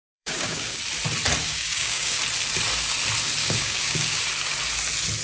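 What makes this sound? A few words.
frying food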